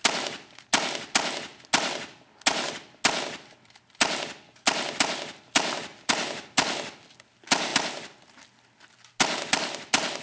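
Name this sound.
rifle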